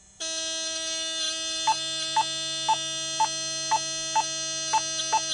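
Beechcraft King Air B100 landing-gear warning horn sounding as the takeoff out-of-trim warning: the left power lever has been advanced with the elevator trim outside the 0 to 2 degree nose-up takeoff range. A sharp click comes just before the horn starts, and the horn then holds a steady tone with a short pulse about twice a second from about one and a half seconds in.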